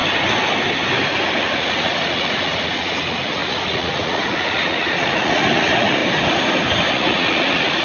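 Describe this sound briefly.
Surf washing onto a sandy beach, a steady rush of small breaking waves.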